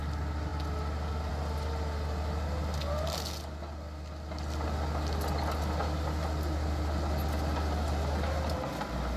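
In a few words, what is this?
bulldozer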